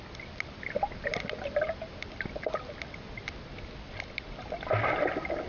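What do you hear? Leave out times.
Muffled underwater water noise picked up by a submerged camera, with scattered sharp clicks and a few short louder bursts of water sound.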